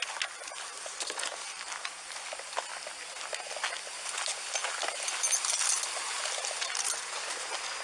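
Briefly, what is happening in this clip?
Footsteps on dirt and gravel with irregular clicks and knocks of a body-worn camera and duty gear as the wearer walks.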